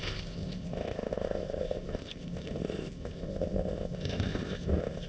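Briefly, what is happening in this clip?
A stray cat purring loudly and steadily while having its head scratched.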